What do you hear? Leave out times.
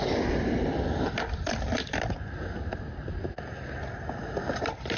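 Skateboard at a concrete skatepark: urethane wheels rolling, with a string of sharp cracks and clacks from the tail popping, the trucks grinding and sliding on a metal flat bar, and the board landing on concrete, over many attempts.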